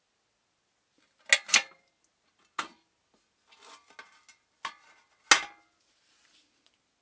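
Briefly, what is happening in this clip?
Metal clinks and clicks of a screwdriver against a small brass box and its screws.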